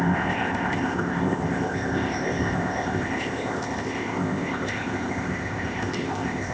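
City transit bus's engine running steadily, heard from inside the passenger cabin as an even low drone.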